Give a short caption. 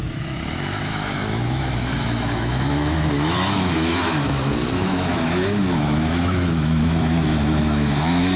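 Dirt bike engines revving, their pitch rising and falling again and again as the bikes ride through shallow water and mud.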